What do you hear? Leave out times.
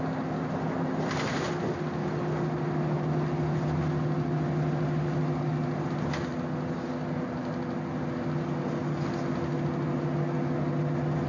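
Interior drone of a NABI 40-LFW bus's Cummins ISL-G natural-gas engine and Allison B400R automatic transmission under way, a steady hum whose pitch shifts a few times.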